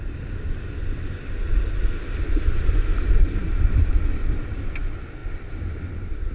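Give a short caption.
Whitewater river rapids rushing past the paddleboard, with wind rumbling on the camera's microphone.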